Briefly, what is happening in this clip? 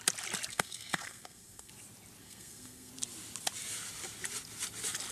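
Wet mud and water sloshing and splashing as a muddy hole is dug out by hand and with a wooden pole.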